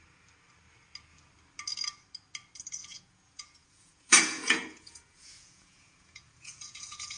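Light clinks and taps of kitchenware as the emptied oil bowl is handled around an aluminium kadai, with one louder clatter about four and a half seconds in.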